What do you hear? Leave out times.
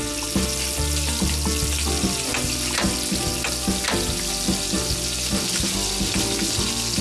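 Food sizzling as it fries in a pan.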